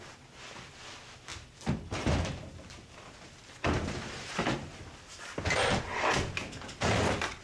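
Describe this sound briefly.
Irregular wooden thuds and knocks.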